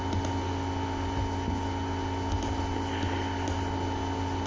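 Steady low electrical hum, with a few faint, sharp clicks of a computer mouse as the map view is zoomed.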